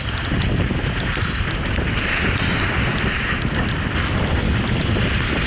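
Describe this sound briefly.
Wind buffeting the microphone of a camera riding down a ski slope, with the hiss of sliding over packed snow that swells and fades as the rider turns.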